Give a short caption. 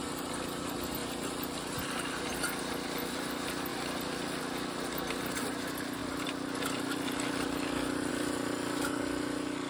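Harbor Freight Predator 212 single-cylinder engine on a Wheel Horse garden tractor, running steadily as the tractor is driven.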